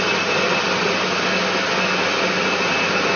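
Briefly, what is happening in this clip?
Small rice milling machine with an electric motor running steadily while it mills rice: a loud, even rushing whir over a steady low hum and a thin high whine.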